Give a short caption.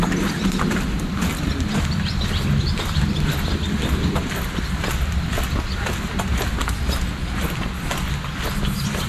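Footsteps on a brick-paved walkway: an uneven run of light clicks over a steady low rumble.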